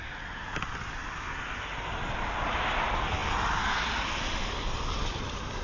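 A car passing on the road, its tyre noise swelling to a peak about three and a half seconds in and then fading. Under it is a steady low rumble of wind on the microphone.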